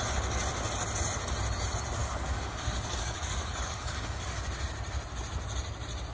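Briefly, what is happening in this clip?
Steam train's passenger coaches rolling away down the track, their wheel-on-rail rumble slowly fading as they recede, over a steady low rumble of wind on the microphone.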